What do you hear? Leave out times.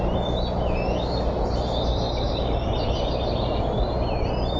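Birds chirping and trilling continuously over a loud, steady low hum and hiss from the nest camera's microphone.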